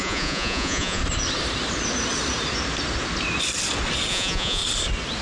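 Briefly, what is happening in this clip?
Wind rumbling on the microphone, with faint bird calls.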